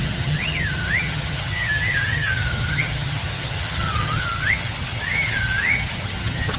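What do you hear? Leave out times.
Whistling.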